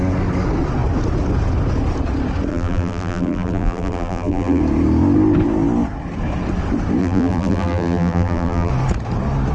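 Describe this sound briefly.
Two-stroke enduro motorcycle engine revving hard and repeatedly rising and falling in pitch as the rider opens and closes the throttle and shifts through the gears.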